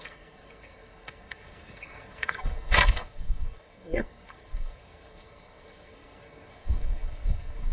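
Bolt cutters snapping through a steel chain link: one sharp, loud snap about three seconds in, cutting the chain to length. A short vocal sound follows soon after, and a low rumble near the end.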